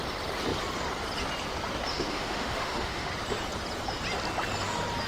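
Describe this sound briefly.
Riverside nature ambience.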